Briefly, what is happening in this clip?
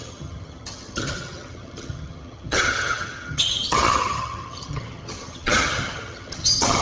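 Pickleball rally: sharp pops of paddles striking the hollow plastic ball, together with the ball bouncing on the wooden floor.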